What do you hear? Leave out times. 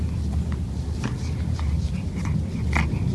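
Pug puppy biting and chewing at a plush toy, with many small clicks and rustles.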